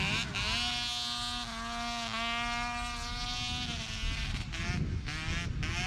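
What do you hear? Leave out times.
Prototype Redline snowmobile engines running and revving, the pitch rising and falling again and again.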